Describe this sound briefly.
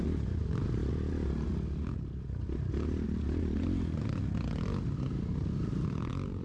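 Kawasaki KLX 140G dirt bike's single-cylinder four-stroke engine running steadily while riding, dipping briefly in level several times.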